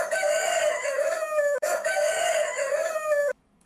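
Rooster crowing twice: two long cock-a-doodle-doo calls back to back, each under two seconds and each ending with a drop in pitch.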